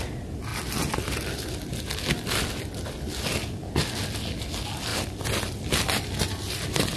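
Clear plastic packaging bag crinkling faintly as it is handled around a squishy toy, a run of soft, irregular rustles and crackles.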